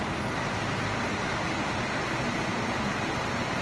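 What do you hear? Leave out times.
Diesel engine of a truck-mounted concrete pump running steadily while the pump is set up, heard as an even noise that does not change.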